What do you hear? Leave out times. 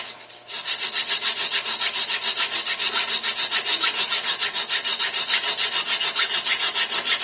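Small hacksaw cutting through the protruding end of a toilet's metal closet bolt at the base.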